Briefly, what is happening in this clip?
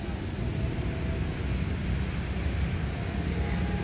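Electric commuter train (KRL) running past on the line with a steady low rumble.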